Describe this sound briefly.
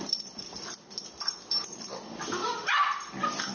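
A boxer puppy and an adult boxer play-fighting.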